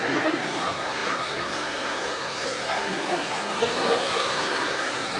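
A pack of radio-controlled modified race cars running around a dirt oval on the pace lap before the start, their motors giving a steady whirring hiss with faint rising and falling whines.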